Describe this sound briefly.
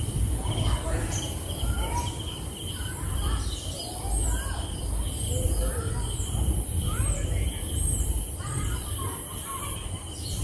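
Wild birds chirping in forest trees: many short, repeated, falling calls over a steady high-pitched whine.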